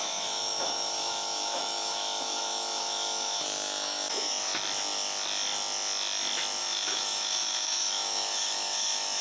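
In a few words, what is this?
hair clippers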